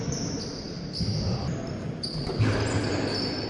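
Basketball game in a large sports hall: the ball bouncing on the court floor amid players' footsteps, with short, high-pitched sneaker squeaks now and then.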